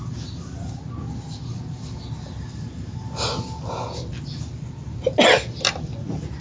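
A person sneezing once, loud and sharp, about five seconds in, after a couple of short breathy intakes.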